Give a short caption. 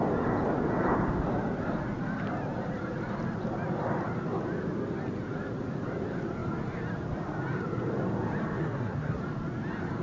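A large flock of geese honking, many calls overlapping in a continuous chorus.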